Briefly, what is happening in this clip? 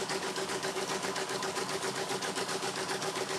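CNY E900 computerised embroidery machine stitching a test design: a fast, even needle rattle over a steady motor hum, running without a break.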